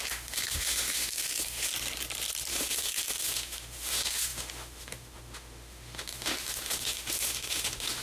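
Plastic packaging crinkling and rustling as it is handled, in irregular crackly bursts that are busiest in the first half and ease off for a moment after the middle.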